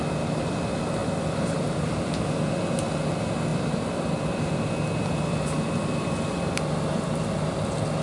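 Steady low mechanical drone, like a motor running nearby, with a faint steady high whine that stops about six and a half seconds in.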